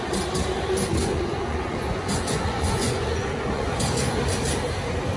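Yellow-striped Chūō-Sōbu Line local electric commuter train running alongside the platform, its rumble steady, with repeated paired clicks as the wheels pass over rail joints and a faint hum.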